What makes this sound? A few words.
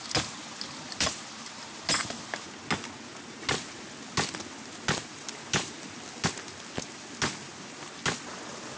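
chopping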